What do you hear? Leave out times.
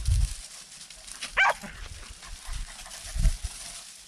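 Podenco hunting dogs giving short, high yelps from the brush, some single and some in quick runs of three or four, as they work the cover to flush a rabbit.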